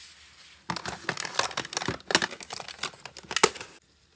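Hard plastic toy phone and toy purse being handled: a quick, irregular run of clicks, knocks and rustling that starts about a second in and stops shortly before the end.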